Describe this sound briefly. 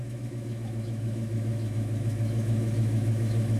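1989 Mustang 5.0 V8 running through a Flowmaster American Thunder cat-back exhaust with stainless pipes and Super 44 mufflers.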